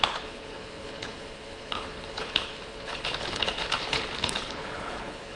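Typing on a computer keyboard: a few separate keystrokes, then a quick run of keys from about three seconds in, as a product key is entered.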